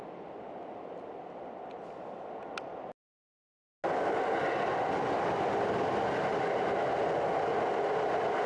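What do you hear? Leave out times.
Train running at speed through a long rail tunnel, heard from on board: a steady, loud running noise of wheels on rails.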